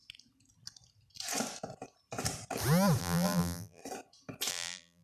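Plastic lid of a jar of coarse salt being twisted and handled, with scraping and clicking, and two short squeaky tones that rise and fall about two and a half seconds in. A brief grainy rustle comes near the end.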